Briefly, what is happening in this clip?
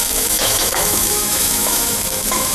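Chopped onions frying and sizzling in hot oil with mustard seeds and curry leaves, stirred with a wooden spatula. Scattered sharp clicks and scrapes run through the sizzle.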